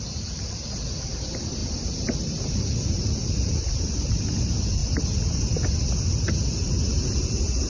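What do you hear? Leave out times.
Steady high insect drone from a summer cicada chorus in the trees, with a few sharp footfalls on stone steps and a low rumble underneath.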